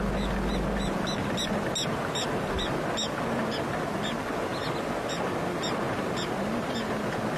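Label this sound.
animal call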